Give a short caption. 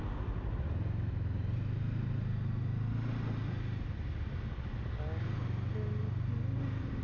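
Rusi Cyclone 400S motorcycle engine running under way, with a steady rush of wind and road noise.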